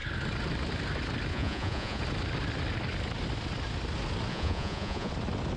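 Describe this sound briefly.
Rental kart engine running steadily at racing speed, heard onboard, with wind rushing over the microphone.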